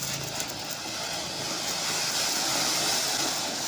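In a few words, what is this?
firework fountain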